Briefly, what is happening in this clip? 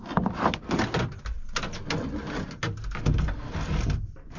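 Electrical wires being pulled and fed through a hole and along a wire loom under a boat's cabin roof: irregular rustling, scraping and handling knocks.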